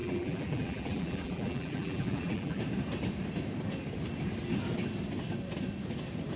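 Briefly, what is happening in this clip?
Freight train rolling slowly past.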